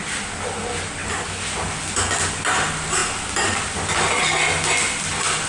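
Metal ladle scraping and clinking against a metal kadhai as food is stirred in it. The clinks start about two seconds in, with the loudest knock about a second later, over a low steady hum.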